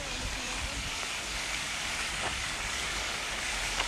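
Fountain jets splashing in a steady rush of falling water that grows slightly louder, with a low wind rumble on the microphone and faint distant voices.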